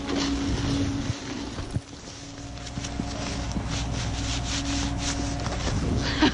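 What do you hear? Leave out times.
Wind rushing over a body-worn action camera's microphone while a snowboard scrapes and slides across packed snow, with a steady low hum underneath.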